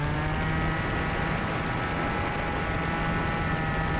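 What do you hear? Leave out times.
Shindaiwa two-stroke brush-cutter engine running.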